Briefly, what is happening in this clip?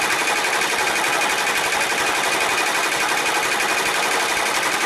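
Brother PR1000e ten-needle embroidery machine stitching at speed: a steady, rapid, even patter of needle strokes.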